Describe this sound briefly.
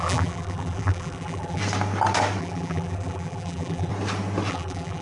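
Light knocks and scrapes of a plastic cutting board against a frying pan as food is pushed off it.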